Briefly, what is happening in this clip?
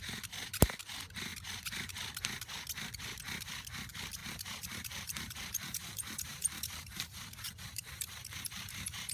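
Bow drill being worked.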